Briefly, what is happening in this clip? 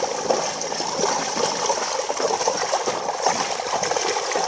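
Oxen hooves splashing through a flooded paddy field as the pair drags a wooden plank leveller, with water and mud sloshing.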